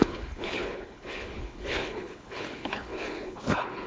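A man breathing hard in a series of heavy puffs, about one a second, as he strains to lift a bull elk's head and cape onto his shoulders, with a brief sharp knock just after the start.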